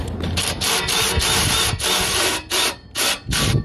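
Hand ratchet wrench clicking through about seven quick strokes, a little under two a second, while turning a long-tube header bolt.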